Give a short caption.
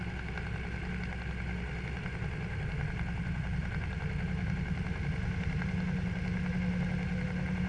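Helicopter heard from the load slung beneath it: steady rotor beat and turbine whine.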